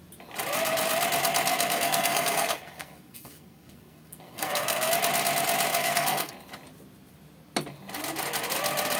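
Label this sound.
sewing machine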